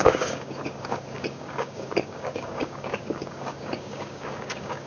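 Close-miked chewing of a mouthful of jokbal, braised pig's trotters: many small wet clicks and smacks at an irregular pace, with the lips closed.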